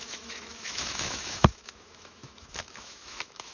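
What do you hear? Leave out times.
Swarm of Asian honeybees buzzing in a steady drone around their comb as it is cut from a branch. The drone is broken by sharp snips and snaps from shears and twigs.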